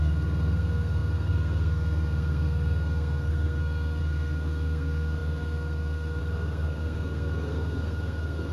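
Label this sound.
engine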